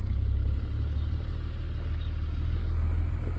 On the main street of the small town on a warm summer and mellow windy evening.
The sound of a private garden fountain, swallows in the sky, some working noise from a nearby barn yard and a tractor passing by.
Unfortunately some wind disturbances
Merscheid, Rue de Wahlhausen
Auf der Hauptstraße des kleinen Ortes an einem warmen und milden windigen Sommerabend. Der Geräusch von einem privaten Gartenspringbrunnen, Schwalben in der Luft, etwas Arbeitslärm von einer nahen Scheune und ein Traktor, der vorbei fährt. Leider einige Windstörungen.
Merscheid, rue de Wahlhausen
Sur la route principale de la petite ville, le soir d’une chaude et douce journée d’été venteuse.
Le bruit d’une fontaine privée dans un jardin, des hirondelles dans le ciel, le bruit de travaux dans une basse-cour proche et un tracteur qui passe. Malheureusement avec les perturbations sonores du vent.
Project - Klangraum Our - topographic field recordings, sound objects and social ambiences
Putscheid, Luxembourg, August 2011